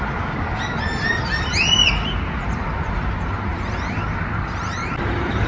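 Dense chorus of a huge flock of birds calling all at once, with a couple of rising-and-falling whistles about one and a half seconds in, over a low rumble of traffic.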